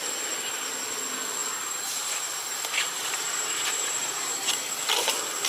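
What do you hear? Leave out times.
Insects keep up a steady high-pitched whine and hiss.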